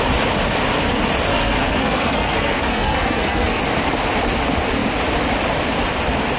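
Landslide: rock and earth cascading down a steep mountainside, a continuous rumble of falling debris that eases slightly toward the end.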